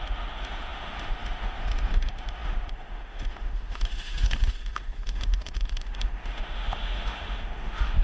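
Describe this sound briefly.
Mountain bike descending a loose gravel and dirt trail at speed: tyres rumbling and crunching over stones and the bike rattling and clattering over bumps, with wind buffeting the camera microphone.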